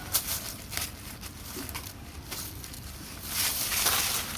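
Dry leaf litter crackling and rustling as two young macaques wrestle on it, in scattered sharp crackles with a longer rustle near the end, over a steady low rumble.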